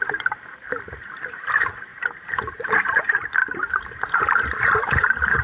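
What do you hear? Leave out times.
Underwater sound picked up by an action camera in its waterproof housing: a steady hiss with dense crackling and clicking.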